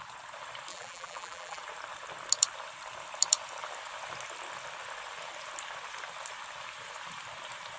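Onion pakoras in gram-flour coating deep-frying in hot oil in a kadhai: a steady crackling sizzle as more handfuls of the onion mix are dropped in. Two sharp double clicks come about two and a half seconds in.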